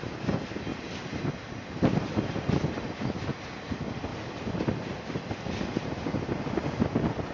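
Union Pacific intermodal freight train's double-stack container cars rolling along the track, a steady rolling noise of wheels on rail with irregular knocks and bumps.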